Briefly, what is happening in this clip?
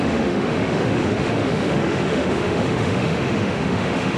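Norfolk Southern mixed freight train's cars rolling across a short steel railroad bridge: a steady rumble with clickety-clack of wheels over the rail joints.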